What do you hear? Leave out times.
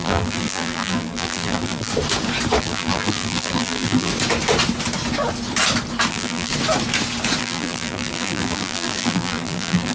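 Chihuahuas moving about on a floor sheet and a plastic pet toilet tray: a steady run of short scratches, rustles and light clicks from their paws and claws, over a faint steady hum.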